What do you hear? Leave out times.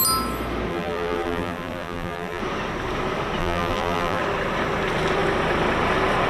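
Hyundai Aero Town bus engine running steadily as the bus pulls in and stops.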